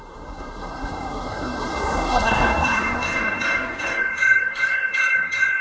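Railroad crossing warning bell starting to ring as the crossing signals activate, a steady ringing tone that settles into even strokes about two a second. Before it, a broad rushing noise swells for the first two seconds or so.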